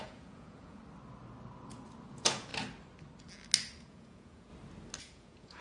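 Several sharp clicks and light handling noises as a disposable lighter is struck and held to the loose green thread ends to singe them off, with the loudest clicks a little before the flame shows.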